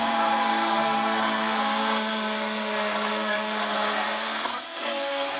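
Oscillating multi-tools plunge-cutting copper pipe, giving a steady, high-pitched buzz with a brief drop about four and a half seconds in.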